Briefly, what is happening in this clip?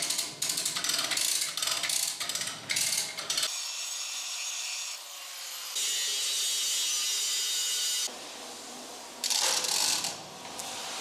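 Hand chain hoist being hauled to lift a steel hull plate: a run of clicking.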